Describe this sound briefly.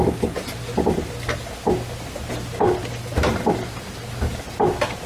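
An adjustable wrench clinking on a steel hydraulic compression fitting held in a bench vise as the fitting is snugged up in short swings. About a dozen light metallic clicks come at irregular intervals.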